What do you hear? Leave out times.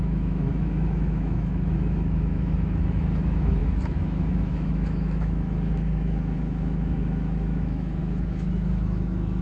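A motor running steadily nearby, a constant low hum. A few light clicks come from handling intake manifold gaskets on a bare engine block.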